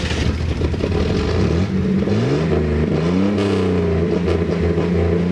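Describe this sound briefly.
Yamaha Rhino side-by-side engine working hard while pulling a stuck pickup.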